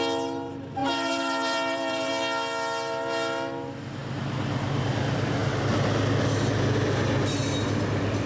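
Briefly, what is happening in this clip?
CSX U23B diesel locomotive sounding its air horn for the crossing: a loud multi-note horn chord in long blasts.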